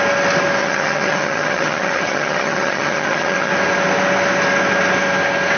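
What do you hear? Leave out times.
Tracked mobile jaw crusher running under load as it crushes rock. Its engine and machinery give a steady mechanical din with a constant high whine, while crushed stone pours off the discharge conveyor.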